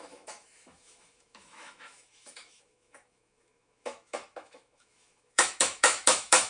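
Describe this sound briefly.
Metal spanner clinking and clicking against the nut and bolt at the hub of a plastic table base. Scattered clicks and knocks.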